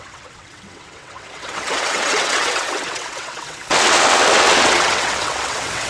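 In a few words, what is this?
sea waves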